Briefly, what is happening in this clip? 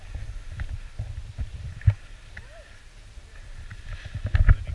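Wind rumble and handling bumps on an action camera's microphone.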